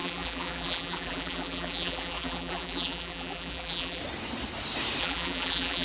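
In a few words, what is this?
insect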